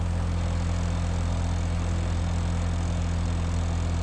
Sound effects > Objects / House appliances
Subject : Recording small and "sound broken" desk fan. A 4 blade 9.5cm blade to blade (Diameter) fan. Date YMD : 2025 July 03 Location : Albi 81000 Tarn Occitanie France. Indoors. Sennheiser MKE600 with stock windcover P48, no filter. Weather : Processing : Trimmed in Audacity.